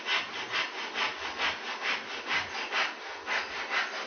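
Steady, rhythmic rasping strokes of something worked back and forth by hand, about two strokes a second.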